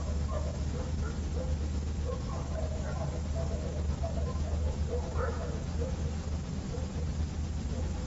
Soundscapes > Nature
summer night in willow plantation
Summer night in a willow plantation next to a wetland. Fogs, dogs, crickets, animals noises and road faraway.